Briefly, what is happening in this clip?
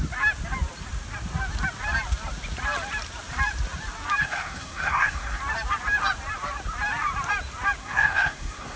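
A large flock of geese calling continuously, many overlapping short honks forming a steady chorus. A low rumble runs underneath.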